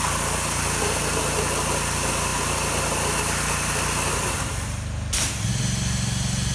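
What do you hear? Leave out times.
A pressure washer's engine runs steadily under the hiss of a high-pressure water jet blasting out a rain gutter.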